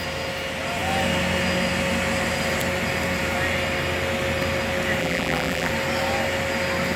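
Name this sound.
machinery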